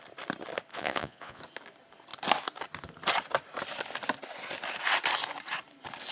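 A sealed box of trading cards being torn open, its cardboard lid flap folded back and the foil packs inside handled: irregular crinkling, tearing and clicks, loudest about two and a half seconds in and again about five seconds in.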